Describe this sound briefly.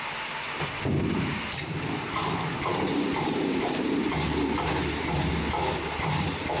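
A W-F700-02 twin-nozzle weigh filling machine filling two plastic pails.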